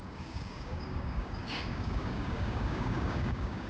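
Street traffic: a passing vehicle's low rumble builds to its loudest about three seconds in, then eases.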